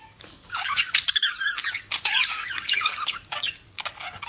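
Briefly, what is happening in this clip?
Budgerigars chattering.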